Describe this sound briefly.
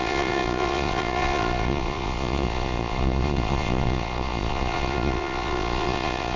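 A WAP-4 electric locomotive's horn sounds in several long blasts as an express train passes at speed.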